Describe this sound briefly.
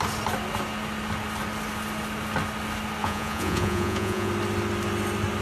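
A few sharp clicks and light scrapes of a spatula against a steel frying pan as sesame seeds are stirred into caramel, over the steady hum of an induction cooktop.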